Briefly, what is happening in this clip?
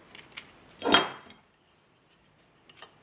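Small steel parts of a car's accessory belt tensioner being handled and fitted by hand: scattered clinks and clicks of washers, a steel sleeve and tools.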